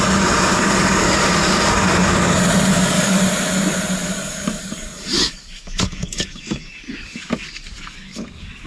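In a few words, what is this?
camp stove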